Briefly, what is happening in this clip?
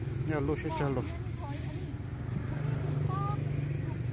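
Steady low rumble of motor-vehicle engines from the street, with short bursts of people talking over it.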